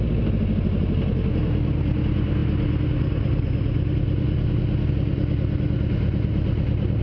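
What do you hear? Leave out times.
Suzuki GS850's air-cooled inline-four engine running low and steady, at idle while the bike waits in traffic.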